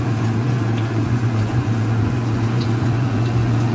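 Floured chicken pieces frying in a cast iron skillet, a steady sizzle of hot grease, over a constant low hum.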